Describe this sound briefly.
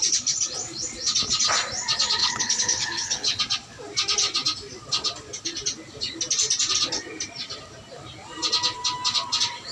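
Birds calling, chickens among them: many short, quick chirps all through, with a few longer calls.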